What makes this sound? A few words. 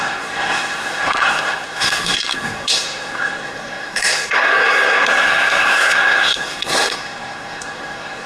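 motorcycle engine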